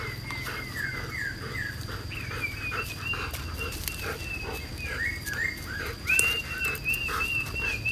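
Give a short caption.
Dog whining.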